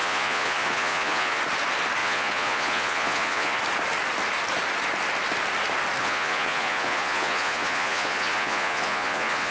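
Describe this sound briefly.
Sustained applause from a large audience in a hall. It sets in all at once.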